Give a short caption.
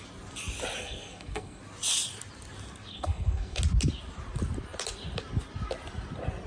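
Plastic screw-cap bottle of carbonated soft drink being opened: short hisses of escaping gas as the cap is twisted.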